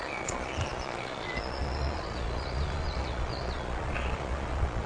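Wild songbirds singing: many short high chirps and quick downward-sweeping notes, over a steady low rush of wind and rustling.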